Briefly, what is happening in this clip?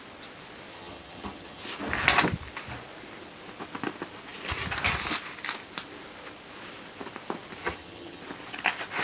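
Scrapbook pages being turned by hand.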